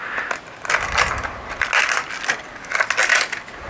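Printed wrapper being peeled and crinkled off a plastic surprise egg by hand: irregular crinkling rustles with a few sharper crackles.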